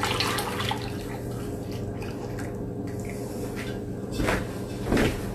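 Tomato juice pouring from a pot through a fine-mesh strainer into a saucepan, a soft splashing and dripping, strongest in the first second. A few light knocks near the end.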